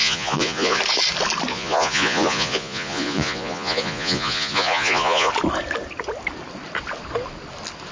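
Hooked brown trout splashing at the surface close by as it is played in on a fly rod. The splashes are loudest at the start and again about a second in, then turn into smaller irregular splashes and ticks that grow fainter.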